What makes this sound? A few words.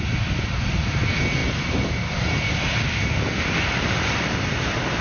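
jet engine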